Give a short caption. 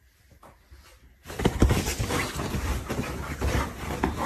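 Bedding rustling, with soft thumps, as a golden retriever scrambles and rolls about on a bed.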